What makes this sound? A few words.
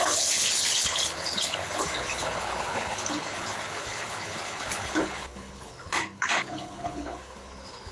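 frying food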